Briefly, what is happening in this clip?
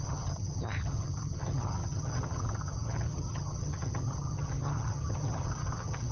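Insects chirring in a steady high drone, with footsteps and small scuffs on an asphalt road.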